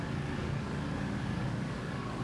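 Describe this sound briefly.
A motor vehicle's engine running steadily at idle, with no revving.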